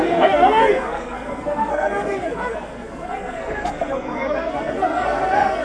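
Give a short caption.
Large crowd of people talking and shouting over one another.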